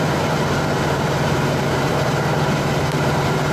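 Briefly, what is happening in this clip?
A steady, even machine hum with a strong low drone and fainter higher steady tones above it, unchanging throughout.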